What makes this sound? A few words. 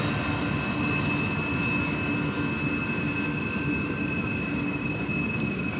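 freight train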